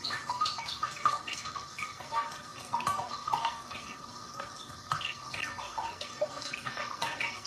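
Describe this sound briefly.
Tabletop ceramic cascading fountain, faint: water trickling from one glazed pot down into the next, with a steady patter of small drips and splashes.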